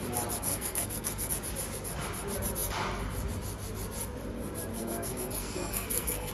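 Nail file rasping across fingernails in quick repeated strokes, several a second, as dip-powder nails are shaped.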